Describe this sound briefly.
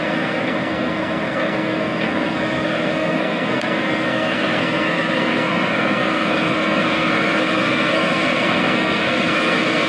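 John Deere 9520RX tracked tractor's diesel engine running under load as it pulls a 24-row corn planter, a steady drone growing steadily louder as the tractor approaches.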